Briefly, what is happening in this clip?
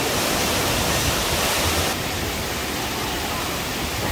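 Steady rush of water splashing from a water-park fountain into a pool.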